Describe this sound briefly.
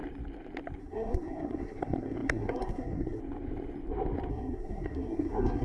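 Norco Range 7.1 mountain bike ridden over a rough dirt trail: a continuous rumble and rattle of tyres and bike over the ground, broken by frequent sharp clacks and knocks as it hits bumps, rocks and roots.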